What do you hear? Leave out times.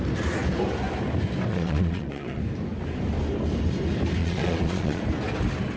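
Freight train cars rolling past close by: a steady rumble of steel wheels on rail.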